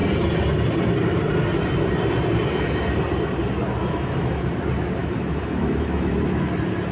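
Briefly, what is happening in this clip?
Steady low background rumble with no distinct single event.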